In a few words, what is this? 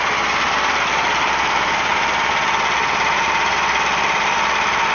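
truck engine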